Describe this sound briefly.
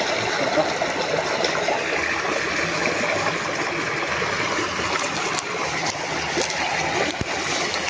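Shallow rocky stream running steadily, water rushing and splashing over rocks and a small cascade.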